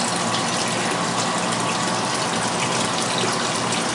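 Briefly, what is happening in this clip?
Water trickling and splashing steadily into a garden fish pond.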